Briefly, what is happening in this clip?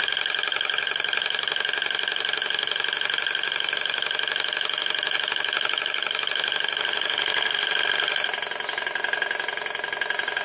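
Böhm HB7 In Line Runner hot-air Stirling engine running on its alcohol burner: a steady, fast mechanical whirr from its pistons and twin flywheels.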